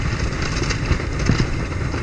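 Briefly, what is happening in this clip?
Zippin Pippin wooden roller coaster train rumbling and clattering along its wooden track, heard from the back car.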